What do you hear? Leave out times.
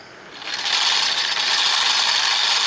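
Hand-cranked iron rope-spinning wheel turning as it twists coconut coir fibre into yarn.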